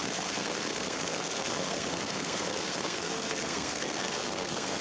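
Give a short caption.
Steady rain falling on leaves and wet rocks, an even hiss of many drops with no break.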